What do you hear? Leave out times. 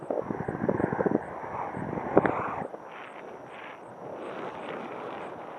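Wind buffeting the microphone during paraglider flight.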